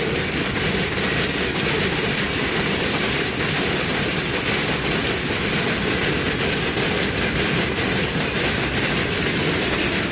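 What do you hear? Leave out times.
A freight train's cars rolling past close by: a steady clatter of steel wheels on the rails.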